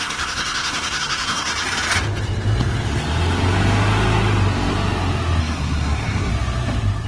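A Maruti Gypsy being started: a fast rhythmic whirr of cranking for about three seconds, then the engine catches and runs, rising in revs for a couple of seconds before settling to a steady run.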